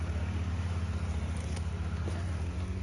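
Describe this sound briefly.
Side-by-side UTV engine running close by, heard from aboard.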